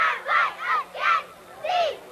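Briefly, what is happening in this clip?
Young cheerleaders shouting a cheer together.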